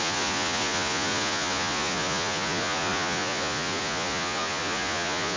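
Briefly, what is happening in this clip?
Artificial waterfall pouring off a rock grotto into a swimming pool.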